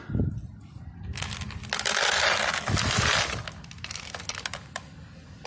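Dry dog kibble poured from a plastic container into a plastic dog bowl, the pellets rattling in a rush for about two seconds, then a few last pieces trickling in.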